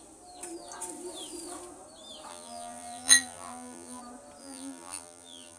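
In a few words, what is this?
chick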